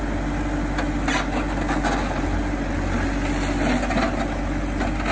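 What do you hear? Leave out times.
Hidromek 102S backhoe loader's diesel engine running steadily while the backhoe arm digs in wet mud, with scattered knocks and scrapes from the bucket working the ground.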